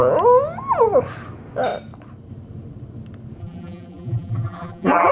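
Shih Tzu making drawn-out, wavering vocal noises, its pitch sliding up and down: one long call, a short one, then a pause before another long call begins near the end. These are the demanding noises the dog makes when it wants to play.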